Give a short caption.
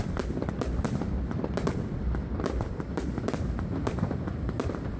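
Aerial fireworks display.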